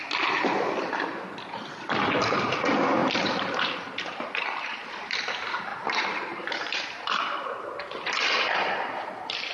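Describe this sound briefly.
Hockey pucks and sticks knocking against a goalie's pads, the ice and the boards during a drill.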